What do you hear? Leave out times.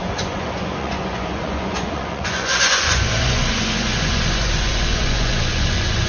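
A pair of aftermarket Hella Midnight Black snail horns (a high and a low horn) on a Suzuki Splash, sounding four short blasts as a test after fitting, the last two in quick succession.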